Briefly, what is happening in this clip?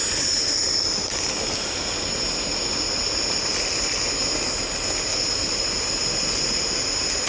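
Sliced mushrooms added to a pan of eggplant and pepper frying on a camping stove, which hisses steadily, over a steady high chirring of crickets.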